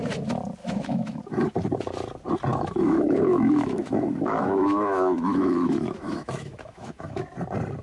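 Lions snarling and growling as they squabble over a carcass, with a longer, wavering snarl about halfway through.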